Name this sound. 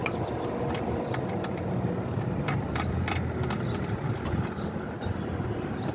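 engine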